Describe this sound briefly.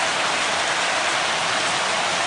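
Steady rain falling, an even hiss with a few separate drop ticks standing out now and then.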